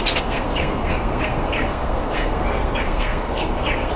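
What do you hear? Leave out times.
An icterid songbird calling: scattered short notes.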